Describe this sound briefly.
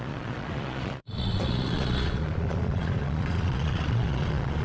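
Street traffic rumbling steadily.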